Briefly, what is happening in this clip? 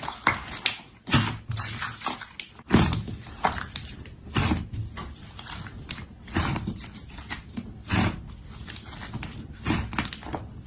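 A hand squishing and pressing slime.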